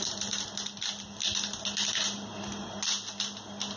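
Irregular light clicks and taps from hands handling a Nokia 3 smartphone and small parts from its box. They come thickest in the first two seconds and again about three seconds in.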